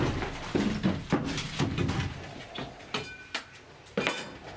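Irregular knocks, clatter and scraping of wooden interior panelling being pried loose and handled, with a short squeak about three seconds in.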